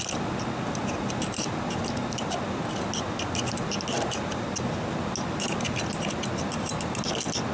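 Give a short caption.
Scattered small metallic clicks and ticks of AR-15 rifle parts being handled.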